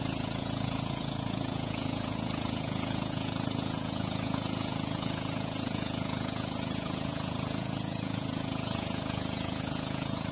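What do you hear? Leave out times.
Outboard motor of a motorized dugout canoe running steadily under way, under a constant rush of water along the hull.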